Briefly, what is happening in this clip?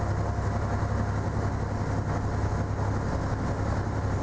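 Leyland Titan PD2 double-decker bus's six-cylinder diesel engine running under way, a deep steady drone heard from inside the upper deck.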